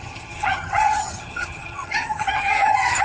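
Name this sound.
puppy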